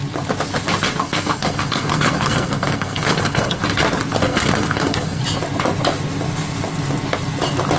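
Sliced onions and peppers sizzling in oil in a non-stick frying pan, stirred with a wooden spatula that scrapes and taps against the pan over and over.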